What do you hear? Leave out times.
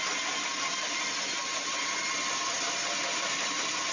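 A horizontal band sawmill running and sawing through a black acacia log: the steady, dense noise of the band blade and the mill's motor.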